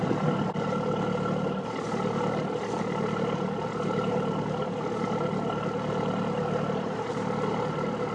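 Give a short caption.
Boat engine idling, a steady, unchanging hum that holds at one pitch throughout.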